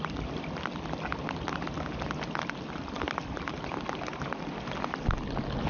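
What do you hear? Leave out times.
Rain falling.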